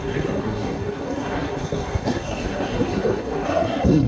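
A man's voice, speaking into a handheld microphone and played through a PA, sounds muffled over a steady low rumble.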